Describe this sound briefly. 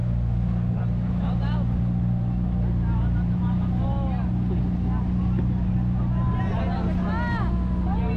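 Motorised outrigger boat (bangka) engine running at a steady cruising pitch while under way.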